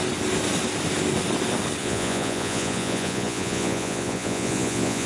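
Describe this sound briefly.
Boat engine running steadily under way, a constant drone over the rush of water churned up in its wake.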